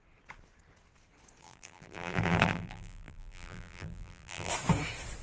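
Plastic cup scooping pigeon feed grain out of a cardboard box: the grain rustles and pours in two bouts, a short one about two seconds in and a longer one in the last two seconds, after a few light clicks of handling.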